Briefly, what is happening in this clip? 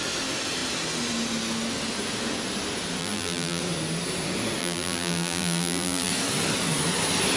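Multi-turbocharged diesel engine of an International super stock pulling tractor running hard under load as it pulls the sled, its turbochargers whining up to a high, steady whistle over the engine noise.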